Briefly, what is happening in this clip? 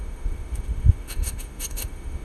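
Steel wheelie-bar parts and their bolts and spacers clinking and rattling against each other as they are handled and fitted together, in several short bursts of sharp clinks.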